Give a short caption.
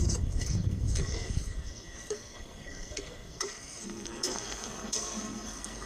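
Spatula stirring and scraping a thick vegetable curry in a cooking pan, with a soft sizzle.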